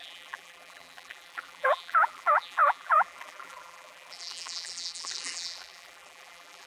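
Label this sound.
wild turkey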